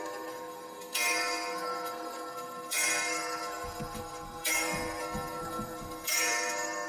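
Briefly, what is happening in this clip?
German free-swinger wall clock movement striking twelve on its coiled wire gong.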